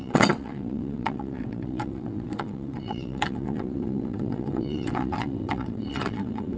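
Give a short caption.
Pliers and a screwdriver prying press-fit gold-plated pins out of a circuit board: a string of sharp metallic clicks and snaps at irregular intervals.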